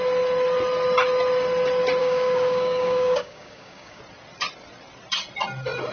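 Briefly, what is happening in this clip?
Desktop printer running.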